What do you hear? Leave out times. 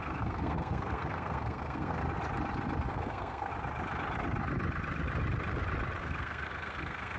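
A farm tractor's diesel engine runs steadily at working revs while the tractor is stuck in deep paddy mud hitched to a leveller.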